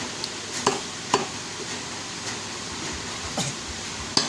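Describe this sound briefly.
Butcher's knife knocking against a wooden chopping block as beef is cut: several sharp knocks at irregular spacing over a steady hiss.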